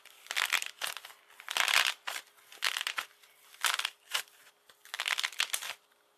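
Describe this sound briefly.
Hardened painted coating on soft clay figures cracking and crinkling as hands squeeze and tear them apart.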